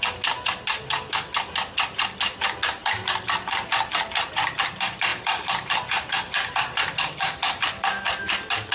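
Wire whisk beating eggs in a stainless steel bowl, the wires clicking against the metal in a steady rhythm of about four to five strokes a second, stopping just before the end.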